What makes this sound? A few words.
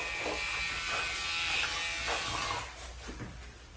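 grooming tool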